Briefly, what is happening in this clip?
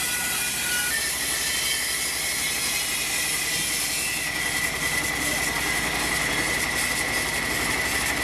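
Sawmill band saw running and cutting lengthwise through a log: a steady, loud mechanical noise with a high sustained whine.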